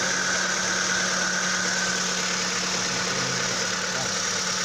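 Kia petrol engine idling steadily with a ticking noise, the tick-tock that comes on in the morning for about a minute after a cold start.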